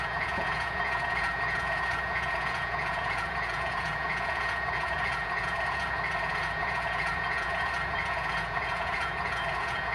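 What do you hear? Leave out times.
Model diesel locomotive running steadily.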